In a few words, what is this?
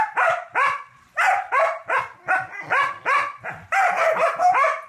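dog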